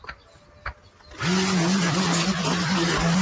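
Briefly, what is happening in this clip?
Scattered light clicks and rustles.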